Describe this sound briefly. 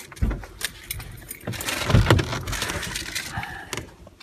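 Handling noises inside a parked car: scattered clicks, rattles and small knocks as someone moves about in the driver's seat.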